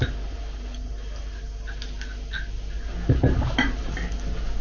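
Metal spoon clinking and scraping against a ceramic bowl while scooping soaked cereal flakes: scattered light clicks, then a cluster of louder knocks about three and a half seconds in.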